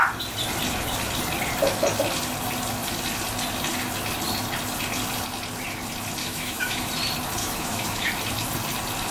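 Short, scattered high chirps and calls from caged songbirds, the loudest right at the start, over a steady rushing hiss like running water. A quick run of three ticks about two seconds in.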